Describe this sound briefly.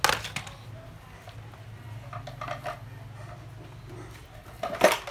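Clatter of hard plastic cordless power tools being picked up and moved, with a few sharp knocks.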